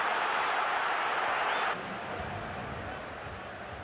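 Broadcast ambience from a rugby pitch in a near-empty stadium: a steady hiss of background noise that drops suddenly about two seconds in to a quieter low rumble with a few soft thuds.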